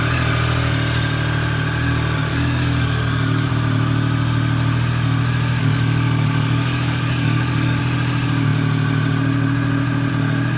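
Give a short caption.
2011 Triumph Speed Triple 1050's inline three-cylinder engine, fitted with an aftermarket Danmoto exhaust, idling steadily.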